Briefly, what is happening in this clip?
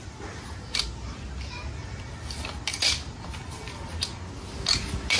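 Aluminium telescopic ladder (Acrohome 2.6 m) being collapsed rung by rung, its sections sliding down and latching with several sharp, irregular metal clacks.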